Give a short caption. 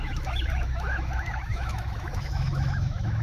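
Guinea pig chewing fresh leafy greens and rustling through the leaves and stems: a dense run of small crunching clicks.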